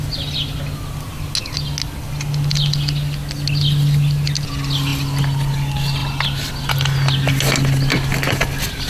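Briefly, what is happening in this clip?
Hard plastic kayak accessories, cup holders and track mount bases, clicking and knocking as they are handled and fitted onto a mounting track, in irregular sharp taps. A steady low hum runs underneath.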